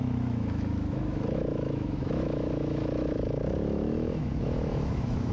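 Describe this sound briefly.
Yamaha WR250F dirt bike's single-cylinder four-stroke engine running under load on a trail ride, its pitch rising and falling again and again as the throttle is opened and rolled off.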